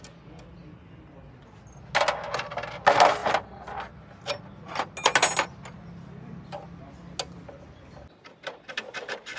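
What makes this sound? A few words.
electric ratchet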